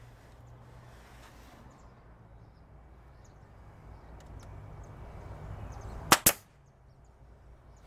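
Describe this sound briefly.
A pneumatic brad nailer fires into pallet wood.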